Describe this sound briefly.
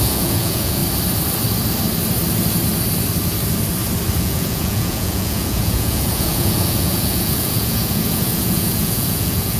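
New Holland CR9.90 combine harvester running steadily while harvesting corn, with engine and machinery noise.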